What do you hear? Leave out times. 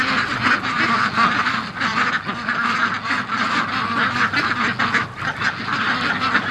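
A large flock of domestic ducks, mostly white Pekins, quacking without pause, many voices overlapping into a steady loud chatter.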